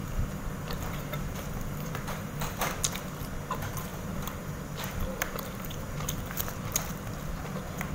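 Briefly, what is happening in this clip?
Close-up chewing and wet mouth clicks of a person eating satay, with scattered light clicks and taps, over a steady low hum.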